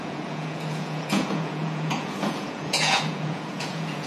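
Metal tongs clinking and scraping against a frying pan as pork medallions are lifted out and set on a plate: a few separate clinks and one short scrape. A low hum comes and goes underneath.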